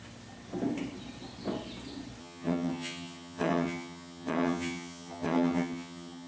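A 20-pound Sausage Maker hand-cranked meat mixer being turned, its paddles working ground sausage meat and seasoning, with a clunk about once a second. Six strokes, the three near the middle the loudest.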